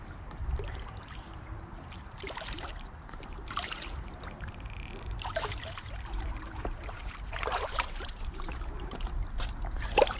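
A small common carp splashing in shallow water at a rocky bank as it is played in on light line, with several short splashes over a steady low rumble.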